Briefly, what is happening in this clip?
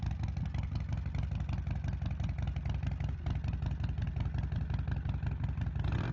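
Harley-Davidson Twin Cam 45-degree V-twin running at a lumpy idle.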